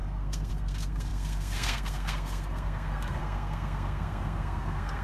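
The supercharged 5.4-litre V8 of a 2000 Ford F-150 SVT Lightning idling steadily, with a few light clicks and a brief rustle about two seconds in.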